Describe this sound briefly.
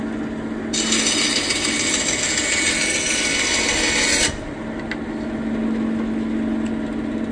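NRT-Pro BS250 10-inch bandsaw running with a steady hum.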